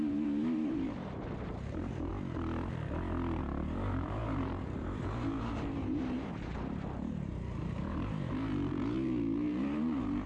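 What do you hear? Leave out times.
Kawasaki dirt bike engine ridden hard, its revs rising and falling again and again as the rider works the throttle through the gears, heard close up from onboard.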